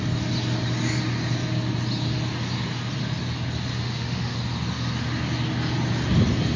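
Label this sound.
farm machinery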